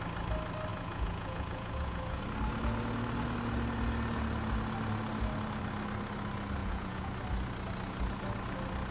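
Truck engine idling steadily with a low rumble. Its pitch rises slightly about two and a half seconds in and slowly settles back.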